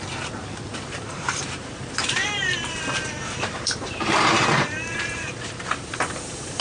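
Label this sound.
spoon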